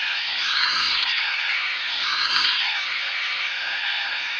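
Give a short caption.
Corded electric drill driving a hole saw through a pressure-treated pine board.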